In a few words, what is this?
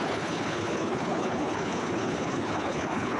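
jet engine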